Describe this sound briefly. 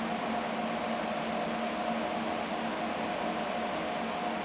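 Steady mechanical hum and hiss with a few unchanging tones, like ventilation or running machinery.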